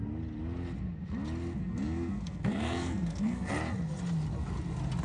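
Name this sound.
race truck engine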